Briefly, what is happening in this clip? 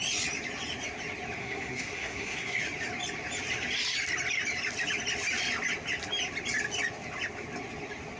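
A large flock of 18-day-old broiler chickens in a poultry shed, keeping up a steady mass of chirping and cheeping.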